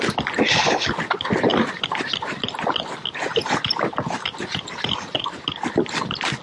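Pet raccoon chewing close to the microphone: a dense, irregular run of small crunching clicks.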